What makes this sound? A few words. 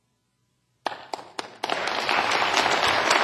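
applause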